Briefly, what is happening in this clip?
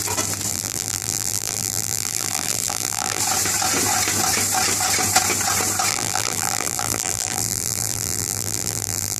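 Cooked pilau rice frying in oil in a frying pan, sizzling steadily as it is stirred through with a metal spoon, which clinks against the pan a few times. A steady low hum runs underneath.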